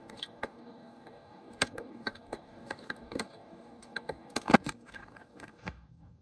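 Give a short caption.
Kitchen utensils clicking and tapping irregularly: a metal fork against a ceramic plate as roasted eggplant flesh is scraped from its charred skin, and plastic dishes being handled.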